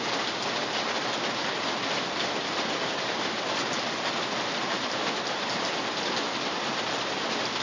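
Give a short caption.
Steady rainfall: an even, unbroken hiss of many drops that does not let up or change.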